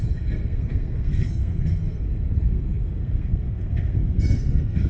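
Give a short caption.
CSX freight train cars rolling past: a steady rumble of steel wheels on rail, broken by irregular clicks and clanks as the wheels cross the joints.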